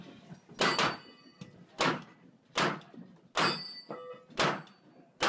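Single-action revolver fired in a steady string of shots, about one a second, several followed by a thin ringing from steel targets being hit.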